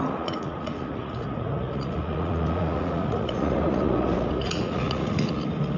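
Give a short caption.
A metal spoon clinks and scrapes against a dinner plate in scattered taps while someone eats rice and fried chicken.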